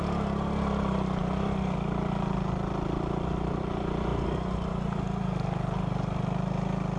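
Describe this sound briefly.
Motorcycle engine running steadily while riding, its pitch shifting now and then with the throttle.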